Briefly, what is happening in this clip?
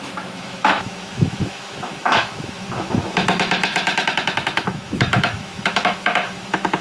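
Hammer taps on a pine board frame, coming in quick clusters of many knocks, with a few single sharp knocks later on.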